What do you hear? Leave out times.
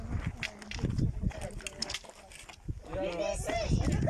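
Several people's voices talking over one another, with no clear words, over a low rumble.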